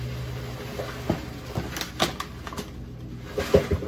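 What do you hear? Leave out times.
Irregular clicks, taps and knocks of spice shakers and bottles being handled and shaken over a plastic bowl.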